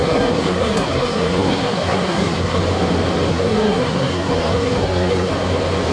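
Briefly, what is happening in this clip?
2012 SMW traction elevator heard from inside the car during a ride: a steady hum from the car's fan and drive.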